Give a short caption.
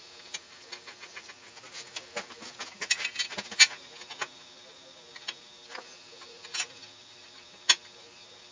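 Light metallic clicks and knocks from parts being fitted onto the steel stop rail of a milling-machine table.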